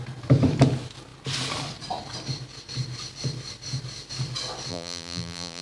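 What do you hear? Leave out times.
Hands rubbing and brushing over a flour-dusted wooden rolling board and a flattened disc of wheat dough, with a few soft knocks on the wood.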